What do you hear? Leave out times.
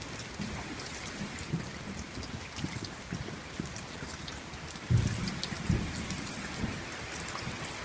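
Light steady rain, with scattered drops ticking close by. A few short low thumps stand out.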